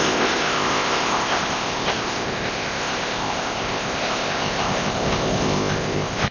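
Jet airliner's engines heard from a distance as it rolls along the runway: a steady rushing noise that swells slightly, then cuts off suddenly near the end, leaving a quieter hiss.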